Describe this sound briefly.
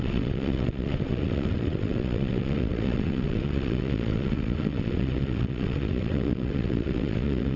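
Yamaha sport motorcycle riding at road speed, heard from the bike itself: a steady engine note mixed with heavy wind and road noise.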